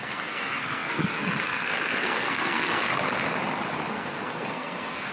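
City street traffic: a car driving past, its tyre and engine noise swelling to a peak about halfway through and then easing off.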